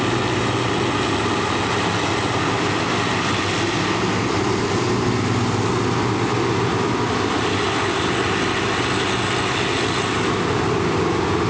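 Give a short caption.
New Holland FX450 self-propelled forage harvester running under load, chopping wholecrop silage and blowing it through the spout into a trailer, together with the engine of the tractor hauling the trailer alongside. A steady, loud machinery noise.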